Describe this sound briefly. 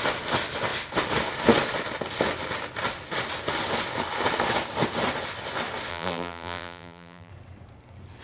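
Clear plastic bubble wrap crinkling and rustling as a small dog paws, digs and bites at it, with a few louder sharp cracks among the rustle.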